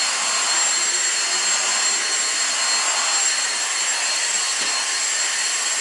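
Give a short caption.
Cordless handheld vacuum cleaner switching on at once and running steadily with a high-pitched whine over its airflow noise.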